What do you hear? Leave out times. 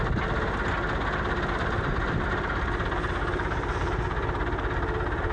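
Tractor engine running steadily while pulling a four-row garlic planter.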